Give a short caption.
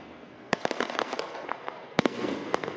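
Aerial fireworks display: shells bursting overhead one after another, heard as a continuous run of sharp bangs and dense clusters of cracks.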